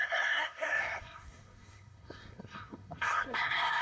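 Rooster crowing twice: one crow in the first second, and a second starting about three seconds in and running on past the end, with fainter short calls between them.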